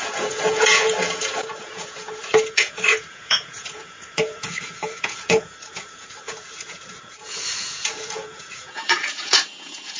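Silicone pastry brush spreading butter around a metal cake tin, with scattered light clicks and knocks of brush and tin, the loudest about a second in and a quick run of them near the end.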